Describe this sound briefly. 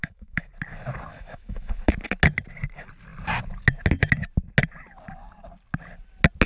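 River water splashing and sloshing, with irregular knocks and scrapes, as a kayak is brought in close and a bamboo fish trap is hauled up out of the water.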